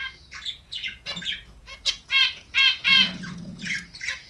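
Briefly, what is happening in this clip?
Zebra finches singing and calling.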